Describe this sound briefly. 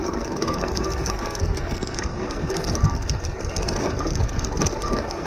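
Bicycle riding over a loose gravel track: tyres crunching on the stones and the bike rattling, with wind rumbling on the microphone.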